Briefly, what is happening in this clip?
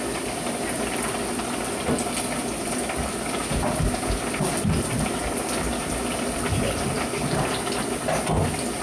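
A steady low hiss with a few light knocks and clinks of cookware as pans on the stove are handled.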